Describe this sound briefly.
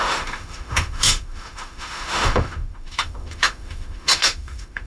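A Helinox lightweight cot being assembled: its metal poles and crossbars clicking and knocking into place, with rustling of the cot fabric.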